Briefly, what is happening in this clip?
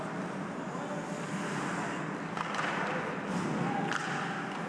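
Ice hockey play in a reverberant rink: skates scraping on the ice under a steady wash of rink noise.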